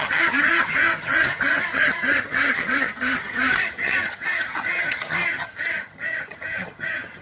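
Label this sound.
duck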